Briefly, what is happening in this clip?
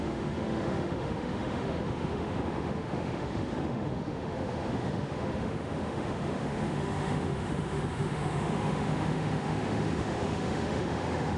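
Motorbike engine running under way on a hill climb, mixed with steady wind and road rush on the microphone.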